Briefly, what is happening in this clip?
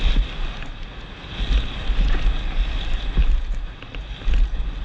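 Wind buffeting a helmet-mounted camera's microphone on a fast mountain bike descent, with irregular knocks and rattles of the bike over the rough dirt trail.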